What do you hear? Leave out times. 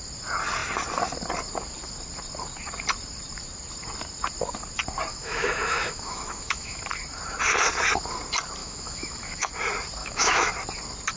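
Close-up eating sounds of someone chewing a mouthful of fish and rice eaten by hand, with irregular wet chews, lip smacks and a few sharp clicks. Insects trill steadily and high-pitched behind.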